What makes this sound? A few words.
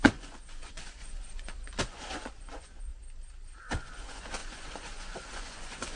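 knock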